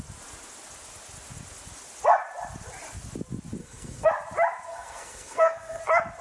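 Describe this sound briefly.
A dog barking, about seven short barks spaced irregularly, each with a brief ringing tail.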